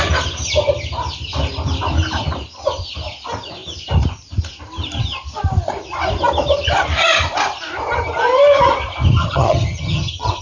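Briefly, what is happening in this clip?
Chickens clucking while they peck at scattered feed on bare ground.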